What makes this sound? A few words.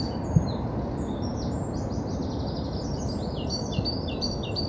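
songbird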